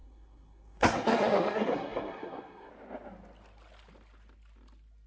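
A single handgun shot about half a second in. Its echo rolls off the gorge's rock walls and dies away over about two seconds.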